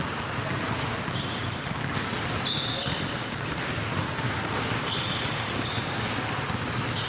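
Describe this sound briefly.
Many basketballs dribbled at once on a hardwood gym floor, a dense overlapping patter of bounces. Short high sneaker squeaks come in now and then.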